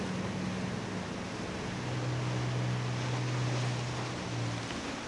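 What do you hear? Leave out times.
Formula express cruiser's engines running at speed with a steady low drone, over the rush of water and spray from its hull through choppy inlet waves.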